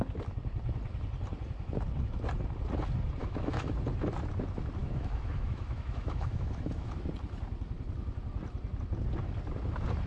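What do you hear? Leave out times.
Wind buffeting the microphone on a moving motorcycle, over a steady low rumble of engine and road noise, with a few scattered knocks.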